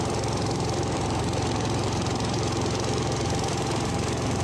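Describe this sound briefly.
John Deere 140 garden tractor's engine running steadily while the tractor drives and mows with its deck lowered, an even unbroken engine note with no change in speed.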